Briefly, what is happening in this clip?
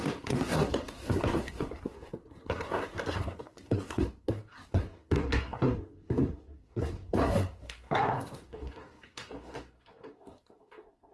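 Handling noise from work inside an opened Siemens EQ.5 espresso machine.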